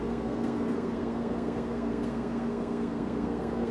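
Steady low hum with a faint hiss behind it, unchanging throughout: the room's background noise.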